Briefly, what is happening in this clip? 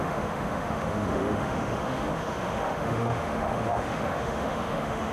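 Outdoor city ambience with wind on the microphone.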